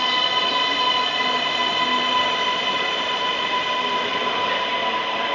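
Keisei AE-series Skyliner electric train moving in the station, its Toyo IGBT VVVF inverter giving a steady high whine with several overtones over the running noise.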